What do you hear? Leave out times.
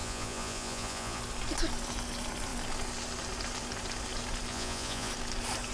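Bake dough deep-frying in hot vegetable oil: a steady sizzle of bubbling oil, with a few sharp knocks and a low hum underneath.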